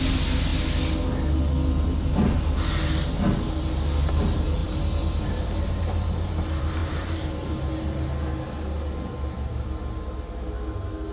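A steady low rumble with faint humming tones over it, broken by bursts of hiss: a long one at the start, a shorter one about two and a half seconds in and a weaker one about six and a half seconds in. The whole sound slowly fades a little toward the end.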